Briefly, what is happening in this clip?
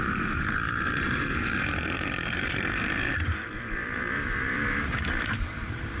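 Motocross bike engines running hard at high revs during a race.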